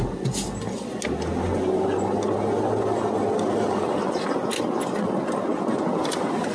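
Car engine and tyre noise heard from inside the cabin as the car drives off and picks up speed, growing louder about a second in. A few sharp clicks sound over it.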